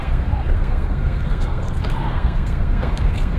Qingnian Park, Wanhua Dist., Taipei City - walking in the Park
in the Park, Primary school students are practicing softball, traffic sound